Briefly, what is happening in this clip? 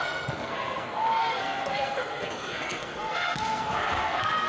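Sneakers squeaking on an indoor volleyball court during a rally: many short rising-and-falling chirps, with a couple of sharp ball strikes, over a low arena crowd hum.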